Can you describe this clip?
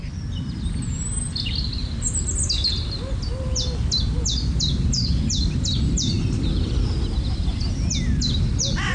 Soundscapes > Urban
A recording on a canal.
birds, train, Field, ambience, traffic, residential, recording